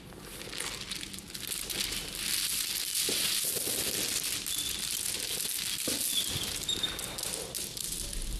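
Steel chains rattling and clinking as the body wrapped in them shifts and rises, a dense run of small metallic clicks that starts about half a second in, is loudest around the middle and thins out near the end.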